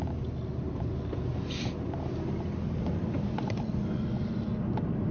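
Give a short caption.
Steady low rumble of a Honda Civic driving, with engine and road noise heard from inside the cabin.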